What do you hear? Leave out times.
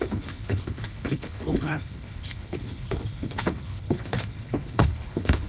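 Footsteps of two people coming down steep wooden stairs, an uneven run of hollow knocks on the boards that gets louder as they near the bottom.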